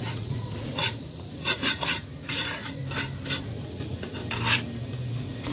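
Steel brick trowel scraping wet mortar off the joints of a freshly laid brick, in a series of short, irregular strokes.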